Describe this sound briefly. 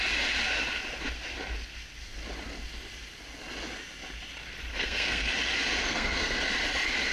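Wind rumbling on a helmet-mounted camera's microphone during a downhill ski-slope descent, with several swells of hissing as edges scrape across packed snow in turns.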